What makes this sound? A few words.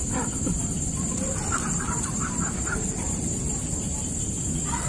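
animal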